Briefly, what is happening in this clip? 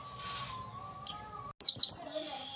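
White-eye (pleci) singing: rapid bursts of high, sharply falling chirps and twittering trills, with a couple of short pauses.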